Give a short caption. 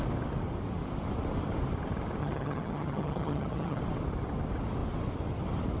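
Paramotor engine and propeller running in flight, a steady tone that rises a little in pitch and holds.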